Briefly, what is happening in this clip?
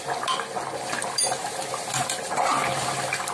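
Metal spoon stirring beef korma in an aluminium pressure cooker, clinking and scraping against the pot's sides with irregular sharp knocks, over the steady bubbling of the curry simmering.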